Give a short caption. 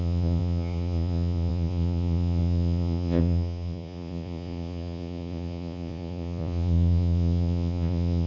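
Kenworth T800 diesel engine running steadily as the truck tilts its bed and creeps forward to drop a lumber load, with short squeaks and a few sharp knocks from the sliding load and bed.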